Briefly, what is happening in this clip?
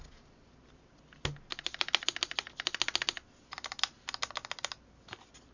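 Stabilized keycaps (spacebar and modifiers) on a Space65 custom mechanical keyboard being pressed rapidly and repeatedly, clacking in quick runs separated by short pauses: a test of the freshly reworked stabilizers.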